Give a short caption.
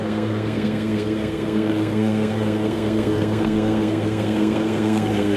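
DeWalt FlexVolt cordless battery push mower running with its blade cutting grass.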